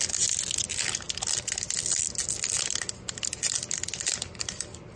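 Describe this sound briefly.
Foil wrapper of a Pokémon Shining Fates booster pack crinkling and tearing as it is picked open by hand, a dense run of irregular crackles.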